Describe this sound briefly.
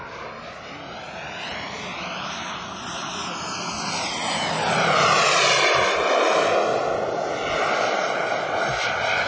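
Radio-controlled Scorpion model jet flying past.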